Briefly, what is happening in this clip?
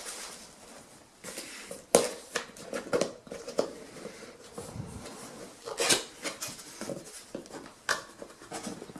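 Cardboard product box opened and its contents handled by hand: irregular rustling and scraping of cardboard and paper with sharp taps and clicks.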